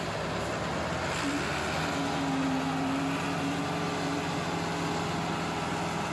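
Two Massey Ferguson tractors, a 385 and a 360, running their diesel engines hard under full load as they pull against each other in a tug-of-war. Loud, steady engine drone, with a steady pitched hum setting in about one and a half seconds in.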